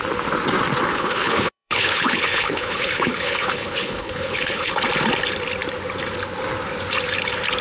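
A puppy's paws splashing and sloshing as it wades through shallow creek water over pebbles, with the creek trickling steadily underneath. The splashes come thickest in the first half.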